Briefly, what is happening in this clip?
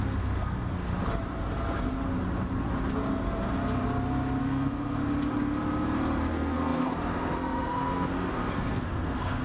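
Triumph TR7 race car's engine heard from the cockpit at racing speed, its note climbing under acceleration and dropping back several times at gear changes and lifts, over constant wind and road rush.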